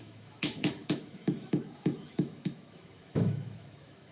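A freshly laid ceramic parking tile being knocked down into wet cement mortar to bed it level: about nine quick, sharp knocks, roughly three a second, then one heavier thump a little after three seconds.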